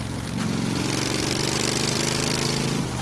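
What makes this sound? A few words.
motorcycle engine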